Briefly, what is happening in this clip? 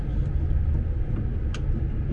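A few irregular sharp metallic clicks and taps from a socket wrench on a bolt.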